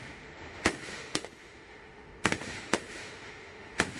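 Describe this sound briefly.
A 36-shot firework cake firing its shells in sequence, each going off as a sharp bang, often in close pairs.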